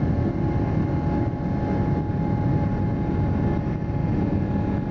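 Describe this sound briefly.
Airbus A340 jet engines running steadily, heard from inside the passenger cabin as the airliner rolls on the ground: a dense low rumble with a steady whine of several tones.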